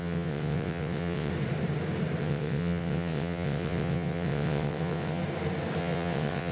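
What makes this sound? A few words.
pit bike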